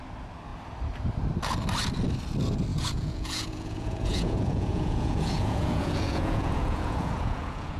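Arrma Typhon 6S RC buggy with a Castle XLX brushless system accelerating away on a speed run, its motor whine gliding in pitch, over a low rumble that swells in the middle and a few short hissing sounds.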